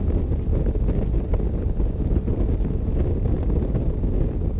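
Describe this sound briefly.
Wind buffeting the microphone over the steady road rumble of a vehicle travelling at highway speed.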